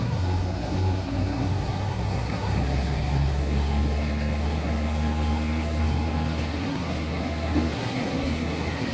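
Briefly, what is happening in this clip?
Kanto Railway KiHa 5000 series diesel railcar's engine idling.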